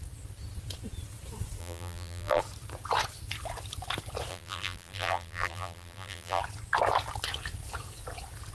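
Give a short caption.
Bare feet and hands squelching and sloshing in wet mud and shallow muddy water, in irregular short splashes.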